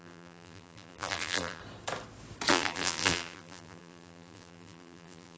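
Crinkling and rustling of vacuum-sealed plastic packs of frozen fish being handled, in two short spells: about a second in and again around three seconds in.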